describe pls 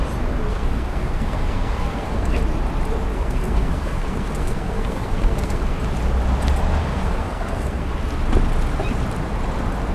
Soundscapes > Urban
Recorded 13:45 02/06/25 In front of a long building with different stores is this large parking lot. Shoppers arrive and park, walk in with their cart, or exit the stores and drive away. Mostly cars but a bit away is also a road with other traffic. It’s a bit windy this day. Zoom H5 recorder, track length cut otherwise unedited.